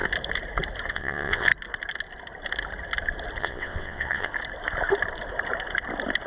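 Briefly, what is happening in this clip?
Underwater sound picked up by a camera in its housing: a steady wash of water noise with a dense, irregular crackle of clicks and uneven low rumbles of moving water.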